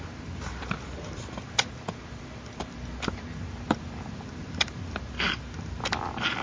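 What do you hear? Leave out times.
Wave machine's motorised base running with a faint steady hum.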